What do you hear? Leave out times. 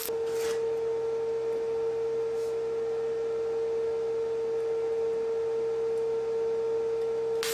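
Stick (arc) welding: short crackling runs of the electrode arc tacking a handle bar onto a stacked Damascus billet.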